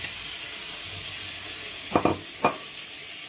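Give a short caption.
Light clinks and knocks of a utensil on cookware.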